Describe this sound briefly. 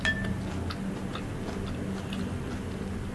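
Close-miked chewing and biting of cherries and blueberries, with many short wet clicks and small clinks of a metal spoon against a glass bowl over a steady low hum.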